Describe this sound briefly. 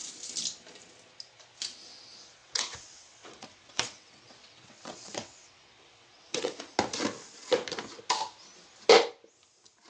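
Plastic blender jugs and a small plastic strainer being handled and set down on a stone countertop: scattered knocks and clatters.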